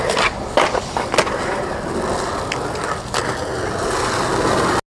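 Skateboard wheels rolling over a concrete bowl, with a few sharp clacks of the board, then the sound cuts off suddenly near the end.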